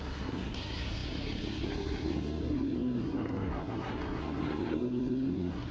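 Beta RR 450 four-stroke single-cylinder enduro dirt bike engine under throttle, pulling in two long stretches with a brief break around three seconds in, then easing off near the end.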